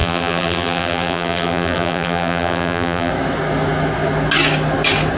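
Beaten eggs and milk poured from a plastic bowl into a hot frying pan of vegetables, with a steady sizzle and a faint low hum underneath. Near the end come several sharp knocks as a wire whisk scrapes out the last of the mixture against the bowl.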